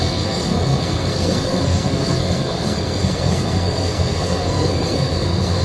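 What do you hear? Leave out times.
CO2 laser cutter running a fast vector cut, its stepper motors driving the head and gantry back and forth over the steady hum of the air assist and machine. It runs smoothly, with no thumps of skipped steps.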